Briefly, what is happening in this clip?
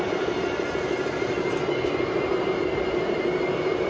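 Radio-controlled scale model construction machines running: a steady engine-like drone with a faint high whine over it.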